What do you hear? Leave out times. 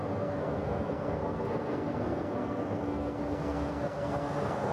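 A TGV high-speed train running through the station at speed: a steady, loud rush of wheel and air noise.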